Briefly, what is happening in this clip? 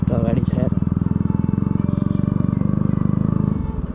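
Motorcycle engine running under way, heard from the rider's seat with a rapid, even firing beat.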